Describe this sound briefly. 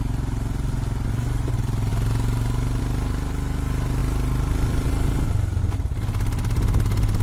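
Motorcycle engine running steadily under way, heard from on the rider's own bike.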